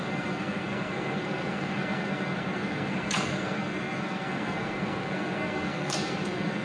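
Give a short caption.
Lathe running steadily at 345 RPM, a constant machine hum.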